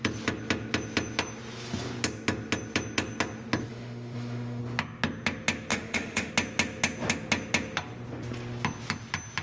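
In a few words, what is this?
hammer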